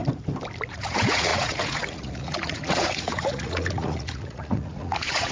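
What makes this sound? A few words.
fish splashing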